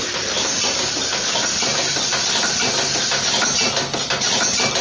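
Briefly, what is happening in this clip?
Automatic spring-lock zipper slider and spring assembly machine running in auto mode: a steady hiss with a metallic clatter of many quick clicks as small metal parts are fed, assembled and dropped.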